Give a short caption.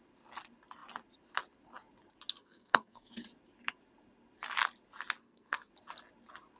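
Compressed baking soda pucks crushed and crumbled by hand.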